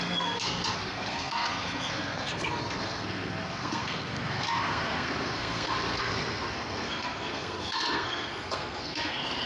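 Irregular sharp clicks and knocks from the metal arm and wall mount of a satellite dish being handled and adjusted. They come a second or more apart and bunch together near the end.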